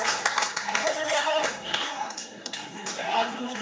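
Audience clapping with voices calling out over it; the clapping thins out about halfway through.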